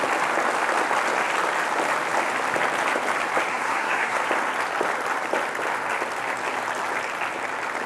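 Audience applauding steadily, many hands clapping at once, at the close of a talk.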